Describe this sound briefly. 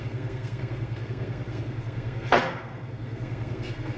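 Workshop sounds: a steady low hum with a fast, even pulse, and a few scattered knocks.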